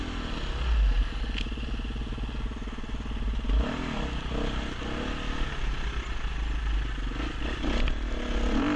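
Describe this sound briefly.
Husqvarna FE 250 four-stroke enduro motorcycle engine revving up and down repeatedly as the throttle is opened and closed on a dirt trail, heard from on board.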